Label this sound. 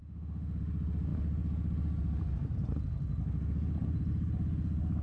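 motorcycle engine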